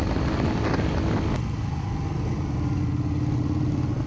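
Yamaha SR250's single-cylinder engine running steadily at road speed, heard from the handlebars with heavy wind rush over the microphone.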